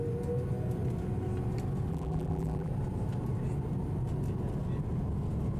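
Jet airliner's wing-mounted turbofan engines heard from inside the cabin, spooling up for takeoff. A rising whine fades about half a second in, leaving a steady loud rumble as the plane rolls along the runway, with faint rattles.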